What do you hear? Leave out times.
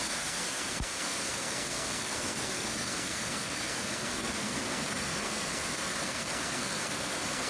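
Automated touchless truck wash spray arches spraying water, a steady loud hiss of spray that does not change.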